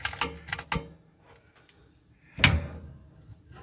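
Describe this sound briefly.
Clicks and knocks of a long-nosed butane lighter being worked at the oven pilot of an RV propane stove.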